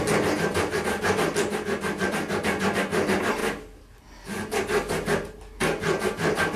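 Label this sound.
hand saw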